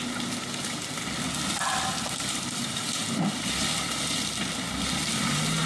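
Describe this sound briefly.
Footsteps crunching through dry brush and dead leaves.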